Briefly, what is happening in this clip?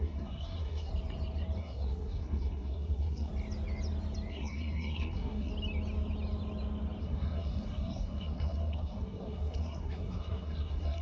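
Outdoor ambience: birds chirping and calling on and off throughout, over a steady low rumble and a faint steady hum.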